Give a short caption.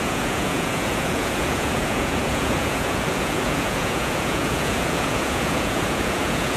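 Snake River falls: water cascading over low falls and rocks, a steady rushing sound that does not change.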